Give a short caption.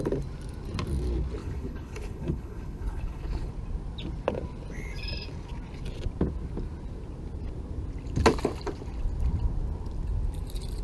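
Water sloshing against a kayak hull over a steady low rumble, with scattered knocks and clicks of paddle and fishing gear against the boat.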